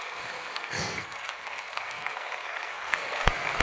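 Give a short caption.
Large audience applauding, building up after a speech ends.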